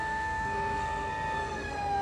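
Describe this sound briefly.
Several fire engine sirens sound together in held tones.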